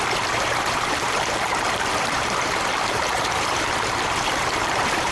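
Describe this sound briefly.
Steady rain: a dense, even patter of many small drops that neither builds nor eases.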